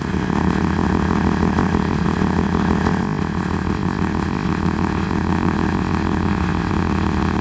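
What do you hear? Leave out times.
A steady, unchanging hum with many overtones, strongest in the low range, that holds at one level throughout without a break.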